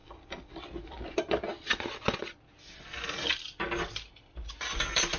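Tools and small parts handled on a wooden workbench: light clicks and knocks as things are picked up and set down, with a brief scraping rub about three seconds in.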